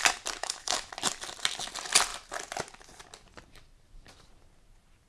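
Wrapper of a hockey trading card pack being torn open and crinkled in the hands, a dense crackling for about three seconds, then lighter ticks and rustles as the cards are handled.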